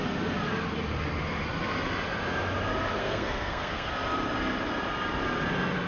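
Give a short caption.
Open-top double-decker bus running at low speed, its engine and road noise rumbling steadily.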